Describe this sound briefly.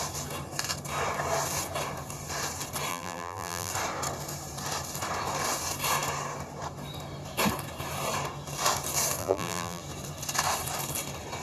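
Dry sand-cement chunks being crushed and crumbled by hand, gritty crunching with grains pouring and rubbing onto loose powder.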